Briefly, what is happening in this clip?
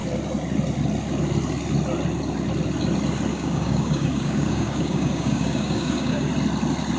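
Fire truck diesel engine running steadily at the scene, driving the pump that feeds the charged hose lines.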